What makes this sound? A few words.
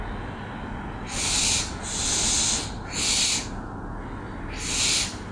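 owl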